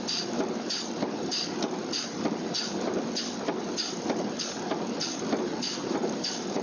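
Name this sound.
stamping press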